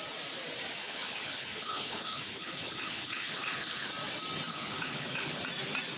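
Hammer tapping a small steel chasing punch against a cast brass figurine held in a vise, giving short, light metallic clinks at an uneven pace. A loud, steady hiss runs underneath.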